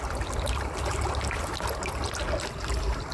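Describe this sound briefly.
Shallow water trickling along a sandy channel.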